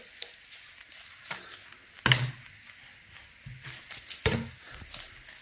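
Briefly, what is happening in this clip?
Cardboard box knocked and rustled from inside as a cat moves and paws at a string toy: a few dull thumps.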